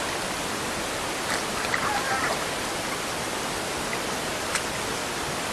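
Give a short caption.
Steady, even hiss of water and wind around a small wooden canoe, with a few faint clicks.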